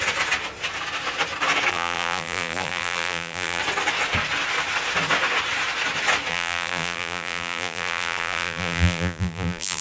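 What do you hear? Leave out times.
Scouring sponge scrubbing a limescale-crusted chrome shower mixer tap and its pipes in a continuous rubbing scrub.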